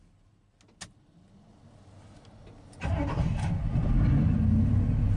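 The 1987 GMC 1500 truck's engine, switched off and warm, is restarted: a sharp click about half a second in, then the engine catches a couple of seconds later and runs steadily and loudly. It starts readily warm, the condition under which it used to misfire, stall and be hard to start before the ignition repair.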